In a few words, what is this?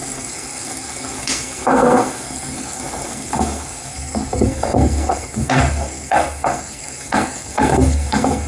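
frying pan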